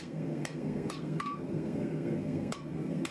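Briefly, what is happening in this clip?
Hand hammer striking red-hot 5160 steel on an anvil while drawing out a blade's tang. Sharp blows each leave a clear ring, coming in quick runs of three or four with short pauses between, over a steady low hum.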